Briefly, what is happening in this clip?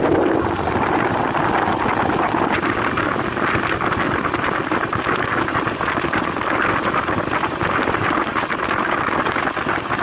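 Running noise of an LHB passenger coach in motion, heard through an open window: continuous rumble and clatter of wheels on rail with many short clicks, and wind rushing over the microphone.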